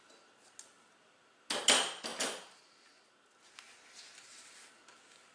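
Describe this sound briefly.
Metal clinks, clanks and scrapes of a wrench and hub parts while a Shimano coaster brake rear hub is taken apart.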